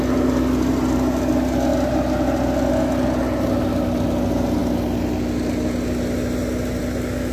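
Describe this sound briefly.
A tractor's diesel engine and the wheat thresher it drives run together at a steady working speed, a continuous mechanical hum with a strong steady tone.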